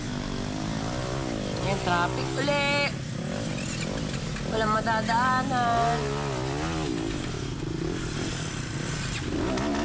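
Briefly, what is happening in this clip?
Off-road motorcycle engines running and revving unevenly on a steep dirt trail climb, with voices calling out over them.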